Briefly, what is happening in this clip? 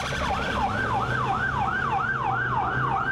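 Police car siren on the yelp setting.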